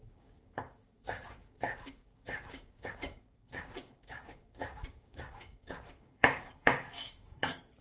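Kitchen knife dicing tomato on a wooden cutting board: a steady run of chopping strokes, about three a second, starting about half a second in and getting louder near the end.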